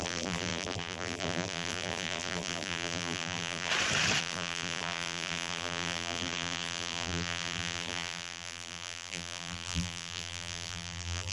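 A large tree falling: wood cracking and snapping at the stump, then branches crashing and crackling through the surrounding trees as it goes over, with a heavy thud about seven seconds in as the trunk lands. Afterwards a few smaller knocks as debris settles.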